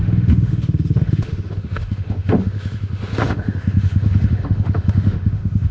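An engine idling steadily, with a few short knocks and rattles from a ratchet tie-down strap being worked as a dirt bike is strapped into a pickup bed.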